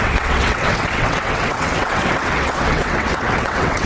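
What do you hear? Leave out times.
Audience applauding: a dense, steady mass of handclaps.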